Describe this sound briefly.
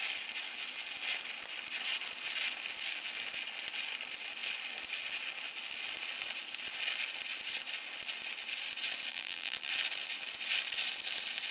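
Stick (arc) welding: the electric arc crackles and sizzles steadily as a bead is run.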